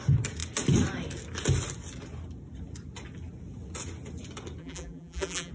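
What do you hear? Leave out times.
Wrapping paper being torn and crinkled as presents are unwrapped, in crackly stretches of rustling.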